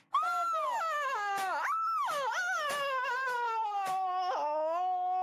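A long, loud, high-pitched wail from a screaming teenage boy. Its pitch wavers and slides gradually down over about five seconds, with a short harsh burst of noise at the start and another just before the end.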